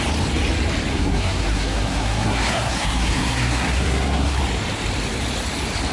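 Road traffic passing in a city street: a steady low rumble of vehicles with an even hiss over it.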